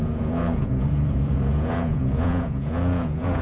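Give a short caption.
Opel Corsa Rally4's 1.2-litre turbocharged three-cylinder engine heard from inside the cockpit, driven flat out: the revs climb and fall back again and again through sequential gear changes. There are brief lifts off the throttle.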